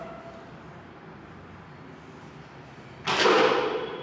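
A short, loud rush of hissing noise a little over three seconds in, lasting under a second, over quiet room tone.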